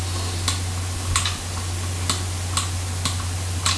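About six faint, separate clicks at uneven intervals from a computer mouse and keyboard being worked at a desk, over a low steady hum.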